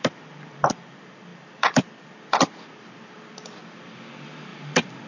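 Computer mouse clicking: about seven short, sharp clicks at uneven spacing, two in quick succession about one and a half seconds in, then a pause before a last click past five seconds.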